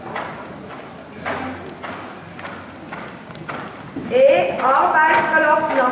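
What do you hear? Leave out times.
Dull, regular hoofbeats of a horse moving on the sand footing of an indoor riding arena.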